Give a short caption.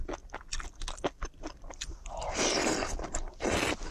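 Close-miked eating of enoki mushrooms and spicy broth from chopsticks.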